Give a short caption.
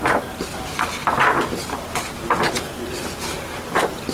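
Sketchbook pages being turned and handled.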